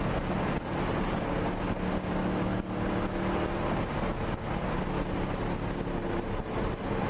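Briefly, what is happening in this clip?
1999 Ford Mustang GT's 4.6-litre V8 heard from inside the cabin under hard driving on track, its pitch climbing and falling again and again as the car accelerates, shifts and slows for corners.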